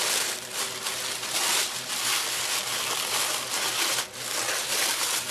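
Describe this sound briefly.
Tissue paper rustling and crinkling unevenly as hands unfold and unwrap a package wrapped in it.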